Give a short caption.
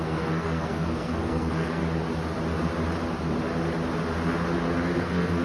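Several motorcycle engines running steadily inside a steel-mesh globe of death, making a continuous droning whine.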